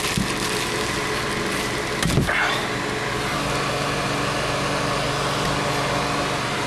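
Plastic packaging and bubble wrap crackling as parts are handled, over a steady hiss, with a cluster of sharp knocks and a scrape about two and a half seconds in.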